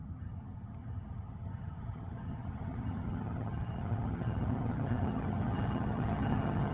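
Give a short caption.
NJ Transit PL42AC diesel-electric locomotive approaching and drawing up close alongside, its engine sound growing steadily louder.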